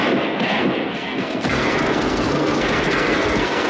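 Film gunfire: a sudden loud blast of shots just after the start, then dense, continuous shooting and commotion.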